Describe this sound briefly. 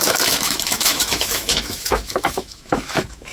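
Paper gift bag and snack packets rustling and crinkling as they are handled.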